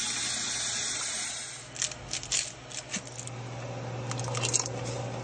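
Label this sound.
water tap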